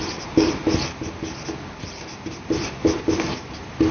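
Marker pen writing on a whiteboard: a quick run of short, irregular strokes.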